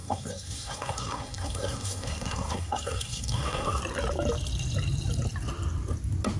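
Two-stroke fuel mix trickling faintly from a gas can's spout into a Stihl MS 391 chainsaw's fuel tank, with small gurgles and drips. There is a sharp click near the end.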